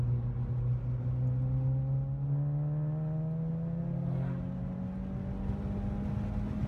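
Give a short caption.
Turbocharged 2.0-litre four-cylinder engine of a VW GTI Mk7, fitted with a Golf R turbo, running hard in third gear, heard from inside the cabin.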